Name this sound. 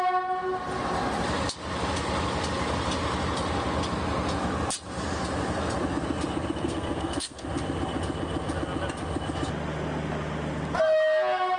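train horn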